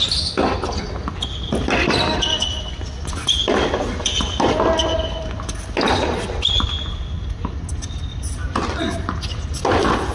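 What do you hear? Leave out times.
Tennis rally on a hard court.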